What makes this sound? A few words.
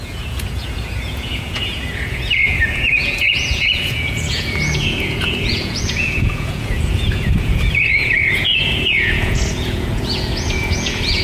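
bird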